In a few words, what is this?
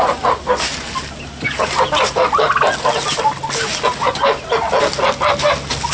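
chicken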